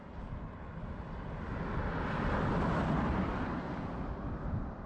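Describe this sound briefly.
A road vehicle passes by.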